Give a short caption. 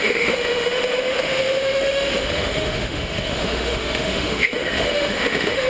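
Electric go-kart motor whining as the kart laps, its pitch climbing slowly with speed and dropping back several times, over a steady low rumble.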